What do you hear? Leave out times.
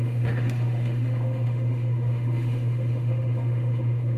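A steady low hum.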